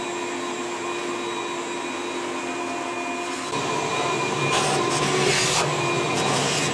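A vacuum running, sucking loosened chips of dried thinset out of the joints between river rock mosaic tiles. Its steady motor whine gets louder about three and a half seconds in, with rushes of hiss as the nozzle works over the floor.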